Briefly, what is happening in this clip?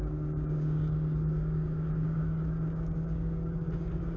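In-cabin sound of a BMW E36 318is four-cylinder engine driven hard on track, under heavy road and tyre rumble.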